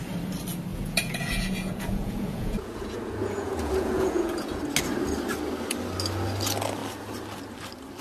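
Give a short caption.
A spoon clinking and scraping against the plates and bowl as pani puri shells are filled and dipped in the spiced water, in a string of short separate clicks and clinks.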